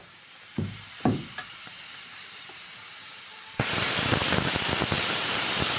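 Pressure cooker of dal letting off its whistle: a sudden loud hiss of venting steam about four seconds in, breaking off abruptly. A softer steady hiss runs before it.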